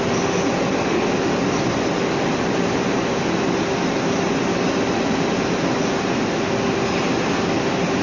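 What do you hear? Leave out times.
Shot blasting machine running with a steady, dense mechanical noise.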